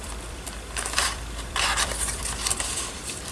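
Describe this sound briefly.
Paper cutout pieces being slid, shuffled and pressed by hand on a journal page: soft intermittent rustling and brushing with a few small taps.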